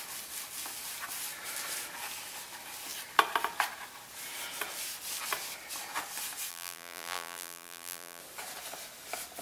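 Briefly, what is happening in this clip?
Hands rubbing and handling a tooled leather holster while buffing finish onto it with a wool pad: soft rubbing with scattered light knocks and clicks.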